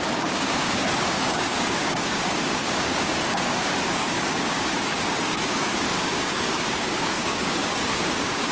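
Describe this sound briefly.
Swollen brown floodwater rushing and churning through a flooded creek bed, a steady loud rush from the torrential rain.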